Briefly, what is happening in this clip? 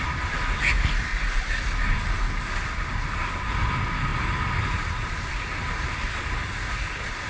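Wind buffeting the microphone and water rushing and slapping past a windsurf board under sail, with a steady two-note whine.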